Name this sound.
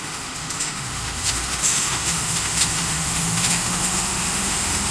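concrete mixer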